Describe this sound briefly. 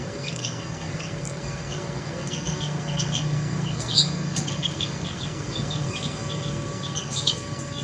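Young chickens peeping continually in short, high-pitched notes, often in rapid runs, over a steady low hum.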